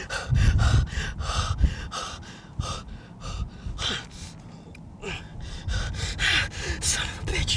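A man breathing in rapid, ragged gasps, about four a second, as if panting in distress. A low rumble rises under the breaths about half a second in and lasts a second or so.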